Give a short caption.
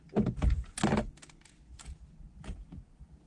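Hands working at a vehicle's accelerator pedal.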